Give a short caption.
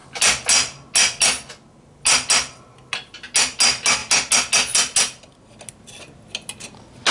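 Ball-peen hammer striking an aluminum block laid over a round metal part, in quick runs of sharp, ringing metallic blows with short pauses between them. The part is turned between blows to flatten its dented edge back round.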